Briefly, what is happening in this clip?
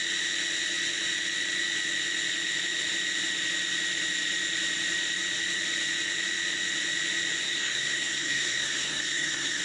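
Food processor motor running with a steady whine, blending garlic as oil is drizzled in to emulsify it into toum garlic sauce.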